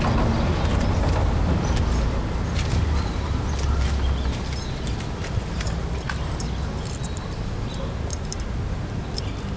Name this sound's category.
Sound effects > Other mechanisms, engines, machines